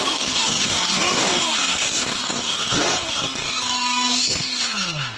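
Several small two-stroke gas engines of radio-controlled tunnel catamaran powerboats buzzing at once, their pitch rising and falling as they rev. Near the end one engine's note drops away and the sound fades.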